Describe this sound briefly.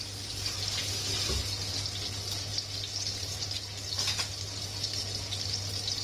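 Breaded pork chops sizzling steadily in hot oil in a frying pan, with a few scattered pops. A steady low hum runs underneath.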